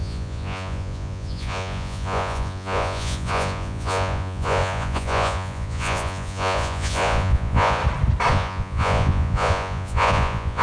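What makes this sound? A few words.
footsteps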